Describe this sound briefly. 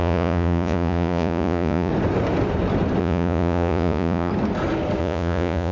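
GAZ Volga M21 driving along, its engine and tyre noise running steadily.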